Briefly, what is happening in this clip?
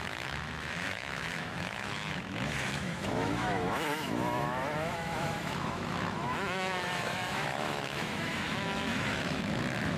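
Several motocross bikes' engines racing on a dirt track, revving up and down as the riders work the throttle, the pitch rising and falling repeatedly.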